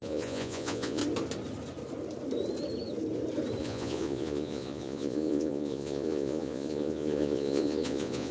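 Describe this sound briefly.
A flock of domestic pigeons cooing, many birds at once, making a continuous low, overlapping cooing chorus. Scattered light clicks run through it.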